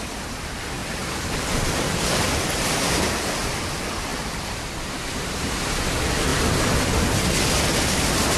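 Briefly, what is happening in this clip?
Sea waves washing on a shore.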